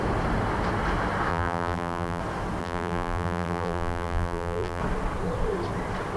Hackney, UK - early morning on housing estate
London, Greater London, UK, 14 March 2012, ~07:00